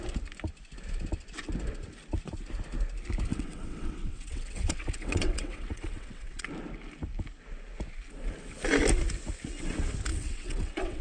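Mountain bike rolling down a dirt singletrack: tyres crunching over dirt and small rocks, and the bike rattling with many irregular clicks and knocks over a constant low rumble. There is a louder brief burst about nine seconds in.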